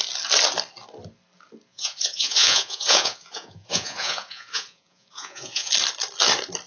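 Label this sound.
card pack wrapper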